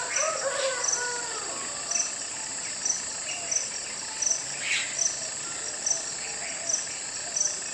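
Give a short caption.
Insects trilling steadily.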